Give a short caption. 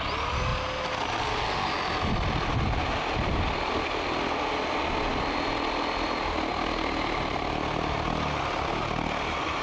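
Battery-powered electric chainsaw cutting into a tree trunk in bursts.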